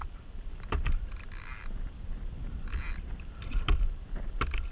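Spanish mackerel thrashing on a plastic fishing kayak: a few sharp knocks against the hull and short splashes of water, over a low wind rumble on the microphone.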